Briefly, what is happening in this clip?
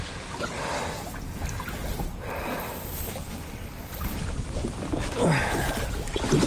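Wind buffeting the microphone on an open boat.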